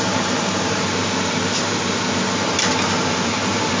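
Steady mechanical hum and hiss like a running fan, with a faint light click a little under three seconds in.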